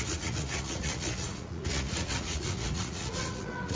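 A steel wool scourer scrubbing a gas stove's steel burner ring in rapid, rhythmic back-and-forth strokes, scouring off black burnt-on grime that a sprayed hob cleaner has loosened.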